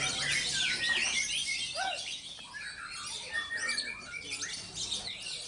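Several white-rumped shamas singing over one another: a dense mix of whistled phrases, quick chirps and harsh notes.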